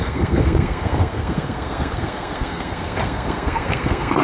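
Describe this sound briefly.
Wind buffeting the microphone.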